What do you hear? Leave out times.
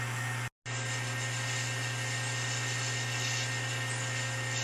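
Metal lathe running steadily while turning a C630 bronze bar.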